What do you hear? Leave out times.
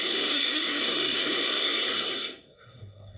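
A long draw on a Smok Nord GT vape pod set to 40 W with the airflow fully open.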